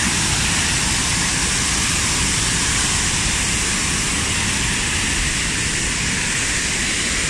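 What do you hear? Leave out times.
Steady rushing of water from a small waterfall, an even hiss with a low rumble beneath it.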